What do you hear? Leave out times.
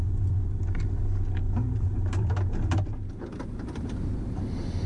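Car driving slowly: a steady low engine and road rumble with scattered small clicks and knocks.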